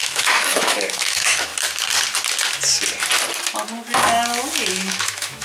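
Plastic Lego minifigure blind-bag packets crinkling and rustling in an irregular crackle as they are handled and slid across a table.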